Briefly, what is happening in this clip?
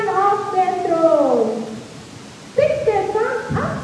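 A high voice speaking, distant and indistinct, in three drawn-out phrases with short pauses between.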